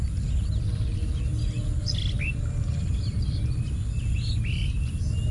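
Small birds chirping and calling, short chirps scattered throughout with a few gliding calls, over a steady low rumble.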